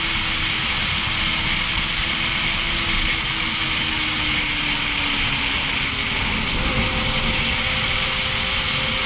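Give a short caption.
Motorcycle engine running at a steady highway cruise under heavy wind rush on the microphone.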